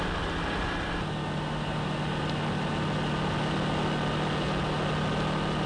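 Car engine running steadily while driving, heard from inside the cabin, a constant hum whose note shifts about a second in and then holds.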